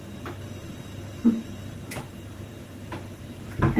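A spoon clicking lightly against a bowl a few times as food is dished out, with a brief hum of a voice in the middle and a dull knock near the end.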